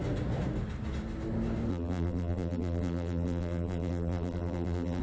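Vintage BMT Standard subway car running on the line, heard from inside the car: steady noise of wheels on the rails with a low hum from the motors, and a few sharp clicks near the start.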